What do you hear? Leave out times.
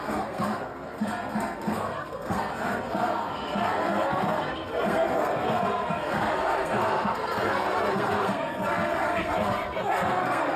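A crowd of protesters shouting, many voices at once, loud and without a break.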